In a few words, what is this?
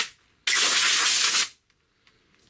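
rotary tool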